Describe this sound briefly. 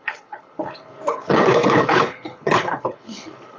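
Kitchenware being handled at a counter.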